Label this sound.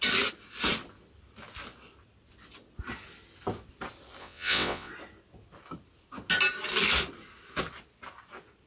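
knocks and scraping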